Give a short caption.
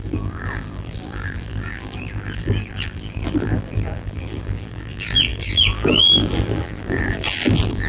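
Black drongos calling at the nest.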